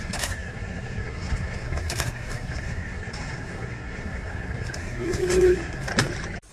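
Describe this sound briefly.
Steady low rumble of an idling vehicle engine.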